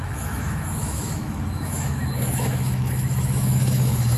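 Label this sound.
motor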